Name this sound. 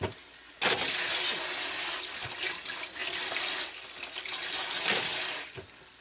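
knife chopping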